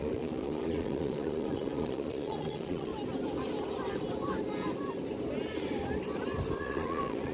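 Strong wind buffeting the microphone in a steady low rumble. Through it come scattered shouts and calls from people on the beach, more of them in the second half.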